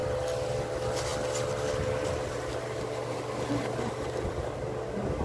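A steady machine hum with a low drone underneath, and brief rustling of plastic bags about a second in.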